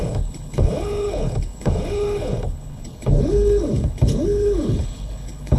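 Alfawise C30 laser engraver's stepper motors jogging the laser head in 5 mm test steps along the Y and X axes. Six short whines, each rising in pitch, holding, then falling away, about one a second.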